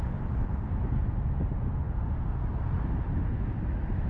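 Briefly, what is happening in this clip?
A car driving.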